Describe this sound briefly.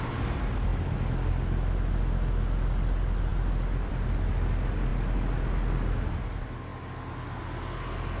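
Lennox Merit Series 2.5-ton central air conditioner condensing unit running steadily: the hum of the compressor under the rush of the condenser fan.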